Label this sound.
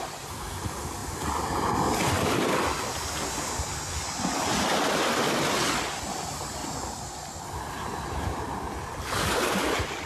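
waves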